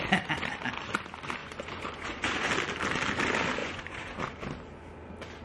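Foil burger wrapper crinkling as it is crumpled and handled: a dense crackle of small clicks, loudest about two to three and a half seconds in, then dying down.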